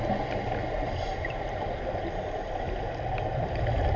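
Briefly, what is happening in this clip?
Muffled underwater gurgling and rushing of scuba divers' exhaled regulator bubbles.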